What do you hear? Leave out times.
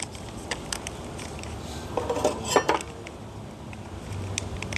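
Handling sounds at a camp table: scattered light clicks and clinks of stainless steel cookware.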